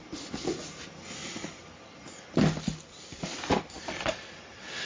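Cardboard game boxes and pieces being handled on a table: soft rustling with a few light knocks, and one sharper knock about two seconds in.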